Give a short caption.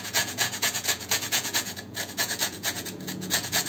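Lemon rind being grated on a flat hand-held metal grater.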